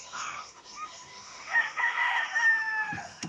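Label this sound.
rooster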